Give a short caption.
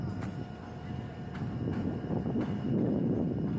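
New York subway N train arriving on the elevated track.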